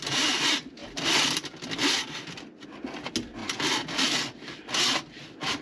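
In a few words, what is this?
scraping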